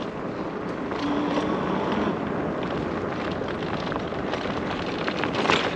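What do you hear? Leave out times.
Electric bike riding along a trail: a steady rush of tyre and wind noise.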